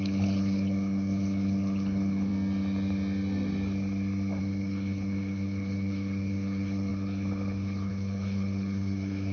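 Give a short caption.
Steady low hum of a milking machine's vacuum pump.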